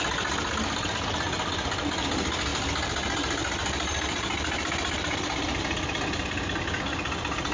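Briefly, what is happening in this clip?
The engine of a restored 1922 Gotfredson tow truck running with a rapid, even clatter.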